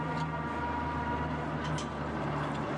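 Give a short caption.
A truck engine running steadily at idle: a low hum with a thin, slightly wavering whine above it.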